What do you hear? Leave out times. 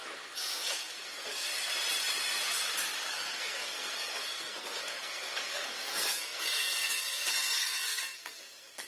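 Coal hopper cars rolling past on jointed track, their steel wheels squealing on the curve with a high-pitched squeal that comes and goes over the rumble and clatter of the trucks.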